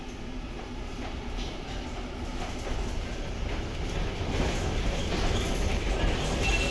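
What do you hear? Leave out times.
Interior of an HTM GTL8 articulated tram running on its rails.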